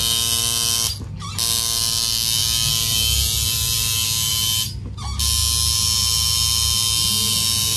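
Electric tattoo machine buzzing steadily while the artist finishes the outline of a lettered tattoo on skin. It stops twice, each time for about half a second.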